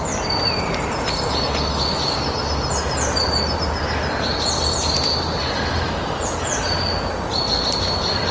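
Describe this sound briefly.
A small songbird singing.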